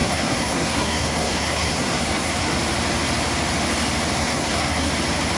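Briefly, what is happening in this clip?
Large sawmill band saw running steadily, a continuous machine drone.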